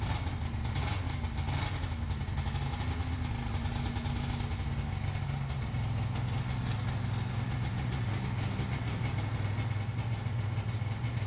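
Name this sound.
snowmobile engine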